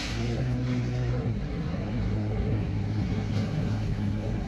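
A motor vehicle engine running steadily with a low, even hum, its pitch settling slightly lower about one and a half seconds in.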